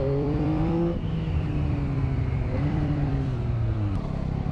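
Yamaha XSR900 inline-three motorcycle engine under way: it revs up, drops in pitch at a gear change about a second in, then its note slowly falls with a brief rise near three seconds. About four seconds in the throttle closes and the engine note gives way to a low rumble.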